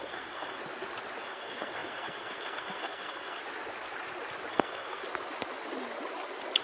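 Shallow forest creek flowing steadily over its bed, with a few faint clicks near the end.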